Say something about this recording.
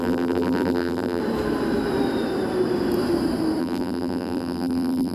Sound effects > Vehicles
A tram is passing by and slowing down speed. Recorded in Tampere with a Samsung phone.